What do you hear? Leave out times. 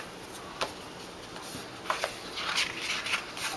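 Glossy magazine pages being turned by hand: several short, crisp paper rustles and flicks.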